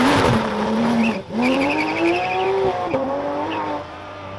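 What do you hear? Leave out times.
Supercars accelerating away one after another. First a Porsche Cayman GT4's flat-six is held at high revs and blipped up and down while its rear tyres spin and squeal.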